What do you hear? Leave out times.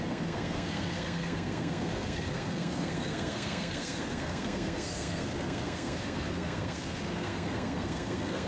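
Freight cars of a mixed freight train (covered hoppers, flatcars, tank car, boxcars) rolling past close by, their wheels giving a steady, loud rumble and clatter on the rails with scattered higher squeaks.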